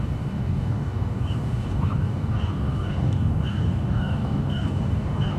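A bird calling over and over, short arched notes about two a second, starting about a second in. Under it, a steady low rumble.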